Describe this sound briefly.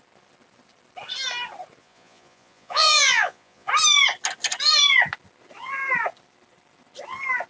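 Young kittens, about three and a half weeks old, meowing repeatedly.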